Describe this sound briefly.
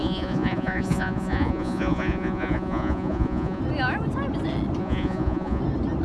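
Steady low drone of an airliner cabin in flight, the engines and airflow, with faint voices of people nearby.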